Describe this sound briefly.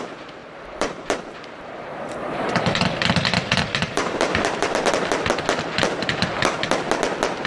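F2 compound firework battery firing 30 mm bombettes.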